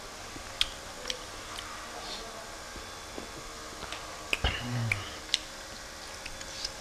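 Close-miked eating sounds: scattered sharp mouth clicks and smacks while chewing, with a spoon clinking against the dishes, and a short hummed 'mm' about four and a half seconds in.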